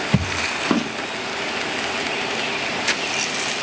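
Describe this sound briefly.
Ribeye steak sizzling on a charcoal kettle grill's grate, a steady hiss, with a sharp metal click, a heavy thump and a few lighter knocks as the grill lid is lifted and the grill press is handled.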